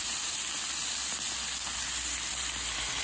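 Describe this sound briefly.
Whole yellow croakers sizzling as they pan-fry in oil.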